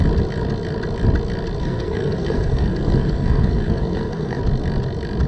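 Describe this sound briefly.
Wind rushing over a bicycle-mounted camera's microphone, mixed with tyre and road noise. It builds from near quiet to a steady loud rush as the road bike gathers speed downhill.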